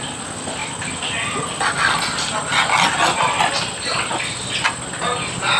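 Knife slicing through raw stingray liver on a plastic cutting board: soft cutting and scraping with a few light taps of the blade on the board.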